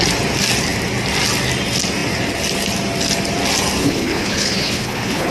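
Fingers squishing and kneading rice into a soft mash on a plate, making faint, irregular wet clicks and squelches.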